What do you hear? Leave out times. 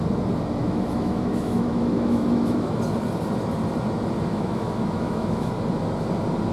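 Inside a GWR Class 165 diesel multiple unit on the move: a steady rumble of the underfloor diesel engine and wheels on the rails.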